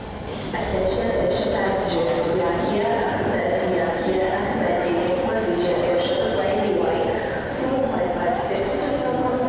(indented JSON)
{
  "title": "Vilnius Airport, Rodūnios kl., Vilnius, Lithuania - Vilnius Airport terminal",
  "date": "2018-08-09 10:42:00",
  "description": "Basic airport terminal noise, people walking with baggage, talking. Airport announcements.\nRecorded with Zoom H2n, 2CH, handheld.",
  "latitude": "54.64",
  "longitude": "25.28",
  "altitude": "190",
  "timezone": "Europe/Vilnius"
}